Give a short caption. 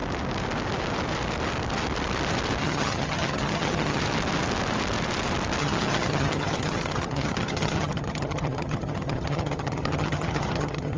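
Strong wind buffeting the microphone.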